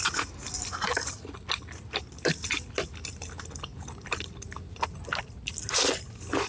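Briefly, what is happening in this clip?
Close-miked chewing and crunching of food, with many quick, sharp crunches of mouthfuls of raw petai beans and spicy meatball soup.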